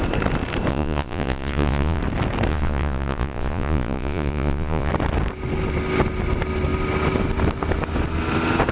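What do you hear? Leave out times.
Triumph Street Triple's inline three-cylinder engine running under way, its note rising slowly a few times as it pulls, mixed with heavy wind noise buffeting the helmet or bike-mounted microphone.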